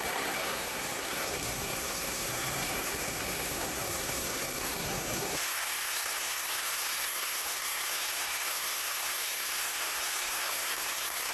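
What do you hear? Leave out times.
Helicopter noise in flight: a steady rushing drone with a constant high-pitched whine.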